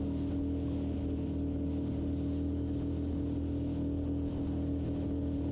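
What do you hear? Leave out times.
Small 5-horsepower boat outboard motor running steadily at constant speed.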